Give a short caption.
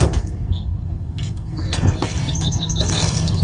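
Small birds outdoors chirping in quick runs of high chirps.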